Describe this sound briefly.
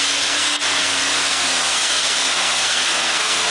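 Modified pulling tractor's supercharged engines running flat out as it drags the weight sled down the track. The engine note is loud and steady with a strong hiss, and its pitch eases slightly lower as it goes.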